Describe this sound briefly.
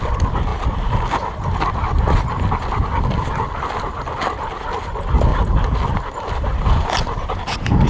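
A pack of dogs on the move close around the listener: panting, with paws and footsteps crunching steadily on a dirt-and-gravel trail.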